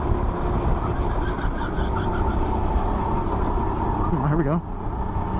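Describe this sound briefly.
Go-kart engine running at racing speed, picked up by an onboard camera.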